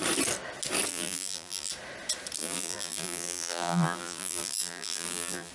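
A dog brush raked repeatedly through the long pile of a faux-fur rug, a series of short scratchy strokes about two a second, teasing out fibres matted together by machine washing.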